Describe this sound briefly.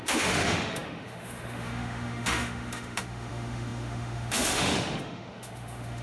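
AR-15 semi-automatic rifle fired shot after shot at an uneven pace, often two shots close together, each crack echoing in an indoor shooting range.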